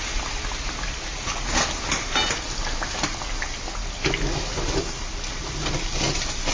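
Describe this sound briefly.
Sabudana vadas sizzling as they deep-fry in hot oil, a steady even hiss.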